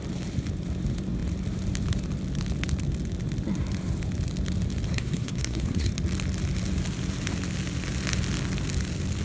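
Brush-pile fire of leafy green branches crackling, with many sharp pops and snaps, as the burning branches are shoved deeper into the flames.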